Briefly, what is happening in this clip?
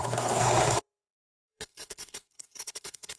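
Electric sewing machine running at speed, a rapid even stitching rhythm over a steady motor hum, stitching a zipper into tent fly fabric.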